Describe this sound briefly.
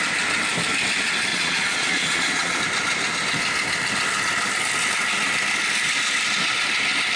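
WDM-3D diesel locomotive's ALCO 251 diesel engine chugging hard under full load as it pulls a passenger train away from a stop, a fast steady exhaust beat.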